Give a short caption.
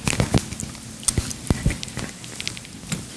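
A book and papers being handled and gathered up at a wooden pulpit: scattered rustles and short knocks.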